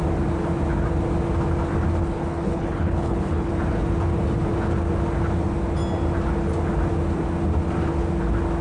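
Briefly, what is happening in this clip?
Hitachi-built, resistor-controlled Tokyo Monorail Series 1000 car running at a steady pace, heard from inside the car: a steady low rumble with a steady hum on top.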